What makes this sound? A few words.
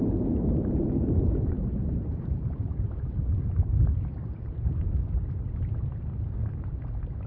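rumble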